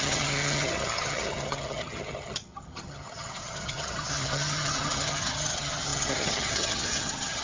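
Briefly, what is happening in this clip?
Märklin Z-scale model steam locomotive running on its track: the small electric motor and gearing whir steadily as the wheels roll on the rails, louder at times as it comes nearer.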